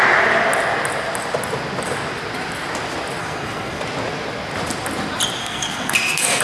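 Applause dies away in the first second. Then comes a table tennis rally, with a few sharp clicks of the celluloid-type ball off rubber paddles and the table, and a couple of short high squeaks of shoes on the court floor near the end.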